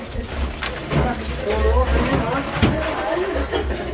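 Indistinct chatter of several people in a hall, over a pulsing low rumble, with a couple of short knocks.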